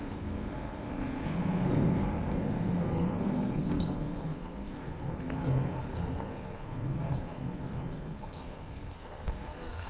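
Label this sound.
swift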